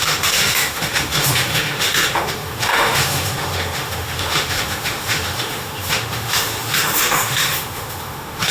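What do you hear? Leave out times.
Plastic K'NEX gears, rods and connectors clicking and rattling irregularly as the crank fan model is turned by hand, with a few louder clacks standing out.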